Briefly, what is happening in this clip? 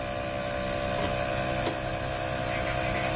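Canon iR photocopier running with a steady mechanical hum, several steady tones held throughout. Three light clicks come over it as a screwdriver tightens the screws of its rear metal cover.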